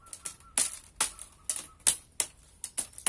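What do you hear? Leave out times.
Thin bamboo strips clicking and clattering as they are handled and woven, in irregular sharp clicks, sometimes several in quick succession.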